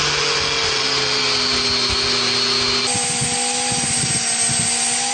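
Angle grinder fitted with a wire wheel running at speed against a wrought iron axe head, scouring off the last of the scale. A steady whine over a bright hiss, with the pitch shifting abruptly about three seconds in.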